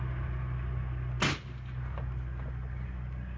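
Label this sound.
suppressed rifle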